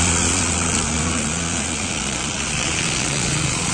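Diesel truck engine receding as the truck drives away, a low steady drone that fades over the first couple of seconds and then holds faint.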